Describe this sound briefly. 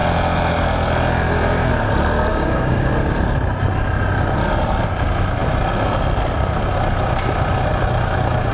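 Yamaha Serow 250's single-cylinder four-stroke engine running steadily as the bike is ridden along a dirt forest track.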